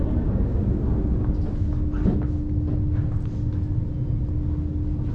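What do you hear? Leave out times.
Carriage interior of a Singapore MRT Circle Line train pulling away after its doors have closed.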